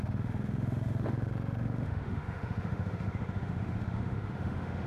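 Bus diesel engine running with a low, steady throb, loudest in the first two seconds and easing off as the bus pulls away; the recording is muffled.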